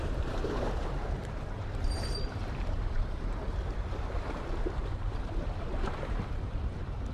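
Small Gulf waves washing and splashing against the rocks of a jetty, a steady churning wash with a low rumble. A short high chirp sounds about two seconds in.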